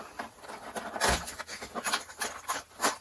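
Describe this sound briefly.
Cardboard toy box being handled and its lid opened: scattered light clicks and rustles.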